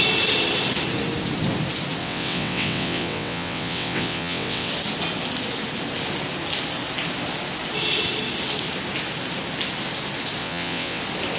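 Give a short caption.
Heavy monsoon rain pouring steadily, a dense hiss with many sharp spatters of drops close by.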